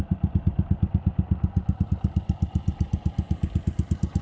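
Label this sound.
motorcycle engine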